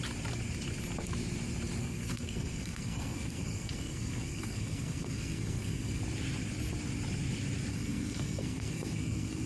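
Portable gas stove burning steadily under an aluminium pot while a frothy liquid is stirred with a wooden spatula. The spatula knocks lightly against the pot a few times, as sharp ticks.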